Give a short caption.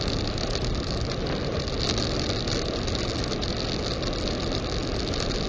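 Loud, steady wind rushing over the microphone of a camera mounted on a bicycle descending a mountain road at speed.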